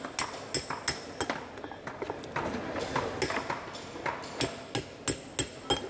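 Knife chopping through a rohu fish head onto a wooden chopping block: a run of sharp knocks, about three a second, some with a light metallic ring from the blade.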